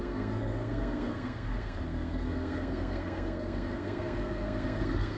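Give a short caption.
Car pulling away from a standstill and accelerating through the gears.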